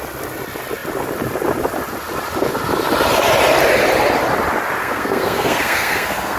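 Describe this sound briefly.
Wind rushing over the microphone of a camera on a moving bicycle, with uneven gusts.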